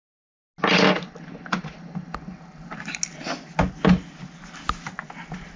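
A laptop being handled on a table: a louder bump about half a second in, then scattered light knocks, taps and clicks.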